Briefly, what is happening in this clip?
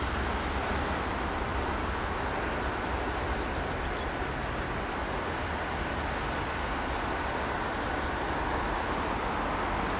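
Steady rush of road traffic that swells and fades slowly as vehicles pass.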